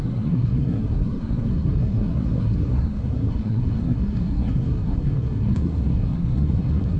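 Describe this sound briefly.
Steady low rumble of an Airbus A330-300 heard from inside the passenger cabin, the drone of its engines and airflow.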